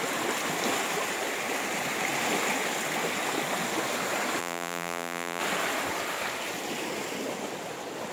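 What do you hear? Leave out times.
Creek water rushing over rocks.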